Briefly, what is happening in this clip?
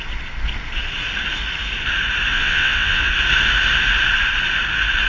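Wind rushing over an action camera's microphone on a fast bicycle descent, swelling and easing with speed.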